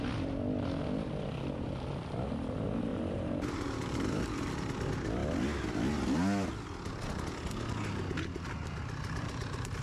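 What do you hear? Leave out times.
Dirt bike engine close by, revving up and down as it is ridden over rough woods trail, its pitch rising and falling again and again. The sound changes abruptly several times.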